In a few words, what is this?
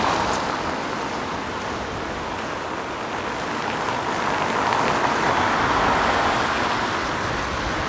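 rain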